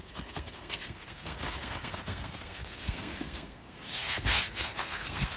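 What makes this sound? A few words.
rubbing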